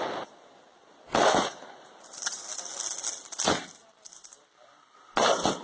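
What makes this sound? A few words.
firecracker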